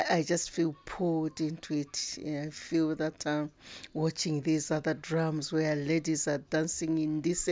Residence of Chiefteness Mwenda, Chikankata, Zambia - Belonging comes natural with the sound of the drums from the Valley…
Chiefteness Mwenda was a baby girl of three at the time of the forced removal; but her father came from the valley, and the memory of the forced removal and resettlement of the Tonga people and, of the Tonga culture and tradition was very much present in the family when Eli Mwiinga was growing up... in this part of the interview, i encourage Chiefteness Mwenda to tell us a little more what the presence of this history means to her...
the entire interview with the Chiefteness is archived here: